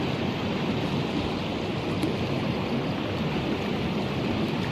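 Steady rushing of flowing canal water, an even noise with no distinct strikes or tones.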